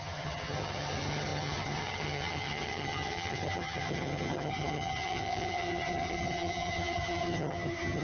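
A Great Northern Class 387 Electrostar electric multiple unit running past along the platform, with a low rumble from its wheels and several steady whining tones that fall slowly in pitch. Sharp knocks come a little before the middle, at the middle and near the end.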